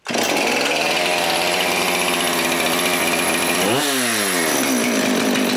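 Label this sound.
chainsaw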